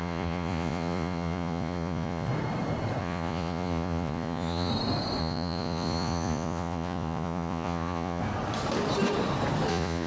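Singapore MRT train moving along the track in an underground station, a steady rumble with a high wheel squeal lasting a couple of seconds about halfway through. A sharp knock near the end is the loudest moment.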